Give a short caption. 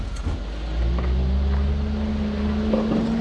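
Land Rover Discovery 2's engine pulling the truck over rough off-road ground, its revs rising and dipping several times.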